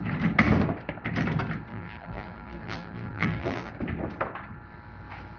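Plastic fishing kayak on wheeled landing gear being lifted by the bow and rolled along: a run of knocks, clunks and scrapes from the hull and wheel gear, thinning out near the end.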